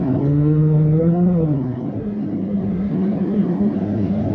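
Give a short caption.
Engine and drivetrain drone heard from inside a moving city bus.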